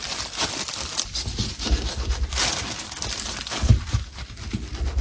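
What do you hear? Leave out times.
Clear disposable plastic gloves crinkling and rustling as hands press and roll a gimbap of rice and laver.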